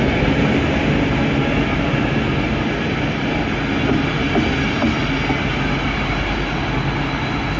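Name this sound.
passenger train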